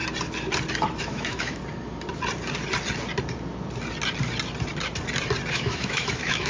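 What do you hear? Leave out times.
A wire whisk beating eggs, buttermilk and oil together in a plastic mixing bowl: a steady run of quick, irregular clicks and taps as the wires strike the bowl.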